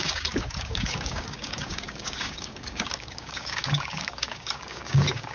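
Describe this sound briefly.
Water splashing and trickling with many short, sharp splashes at irregular moments: a mass of small fish thrashing at the surface inside a net hauled alongside a boat.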